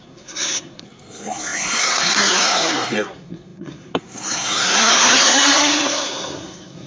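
Small electric motor and propeller of a scratch-built park-flyer RC plane whining up in pitch and back down, twice. The second run-up is higher and longer and carries the plane into its takeoff roll across the grass.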